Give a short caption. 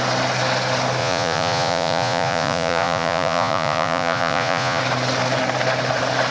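Westland Sea King rescue helicopter hovering low, its rotor and turbine engines running with a loud, steady hum and rush.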